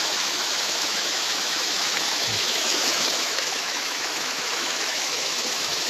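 Water of a small waterfall flowing over rock, a steady hiss heard close to the falling water.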